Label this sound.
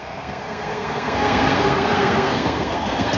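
freight train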